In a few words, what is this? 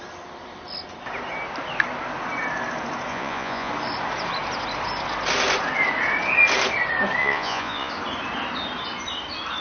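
reed warbler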